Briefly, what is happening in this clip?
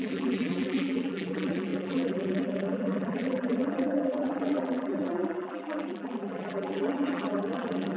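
A pack of open-wheel dirt-track race cars running around the track together, several engines sounding at once, their pitch rising and falling as they lap.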